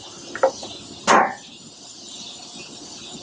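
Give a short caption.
Irregular clicks, knocks and rattles of hands working a propane gas grill's control knobs and gas fittings, some in quick clusters, over a faint steady high hiss.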